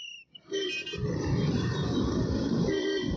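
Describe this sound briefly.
A whistle blown in a dozen or so short, high blasts at irregular intervals, over loud heavy breathing and voices of running men.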